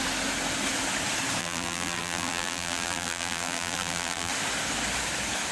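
Steady rush of a rocky stream's flowing water.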